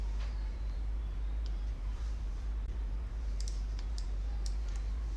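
Computer mouse clicks, a few scattered ones and then more frequent ones in the second half, over a steady low electrical hum.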